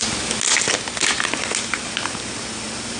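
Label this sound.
plastic bag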